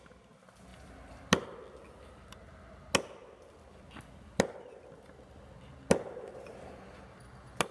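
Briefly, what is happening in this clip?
Axe chopping into a standing tree trunk to fell it.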